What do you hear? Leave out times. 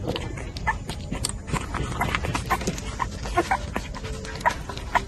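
Four-week-old puppies nursing at their mother's teats: faint, quick wet smacking and sucking clicks, with a few brief small squeaks.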